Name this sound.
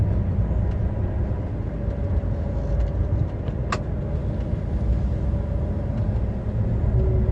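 truck engine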